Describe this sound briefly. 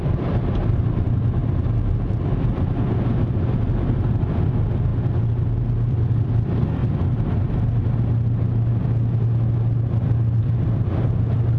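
Ryko SoftGloss XS 2 car wash blower dryers running, a steady loud roar with a low hum, heard from inside the vehicle's cabin.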